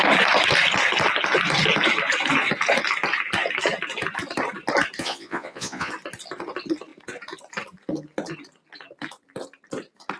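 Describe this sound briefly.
Small audience applauding.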